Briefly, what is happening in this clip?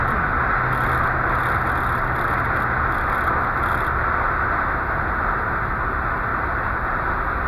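Volvo 144S engine running steadily at cruising speed, heard inside the cabin under heavy road and wind noise.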